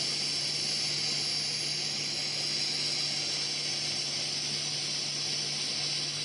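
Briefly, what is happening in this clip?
TIG welding arc from a Miller Dynasty 300 DX inverter welder burning on steel, an even hiss with a low steady hum that holds without breaks.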